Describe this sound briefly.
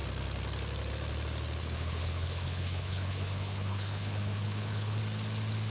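Rolls-Royce Merlin 22 V12 aero engine ground-running with its propeller turning, first at a steady idle.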